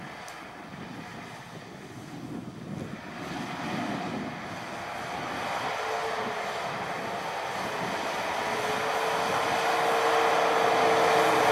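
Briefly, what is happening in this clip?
Nissan Patrol 4x4 engine running as the SUV drives through snow towards and past, growing steadily louder.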